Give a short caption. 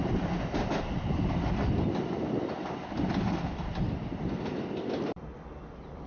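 Trains running past on the line.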